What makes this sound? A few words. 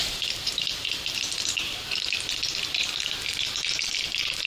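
frying oil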